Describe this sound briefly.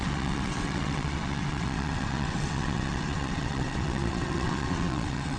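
Heavy diesel earthmoving machinery running steadily under load, a deep engine rumble.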